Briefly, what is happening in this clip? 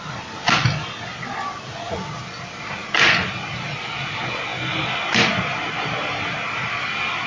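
Rolling pin rolling out dough on a stone rolling board.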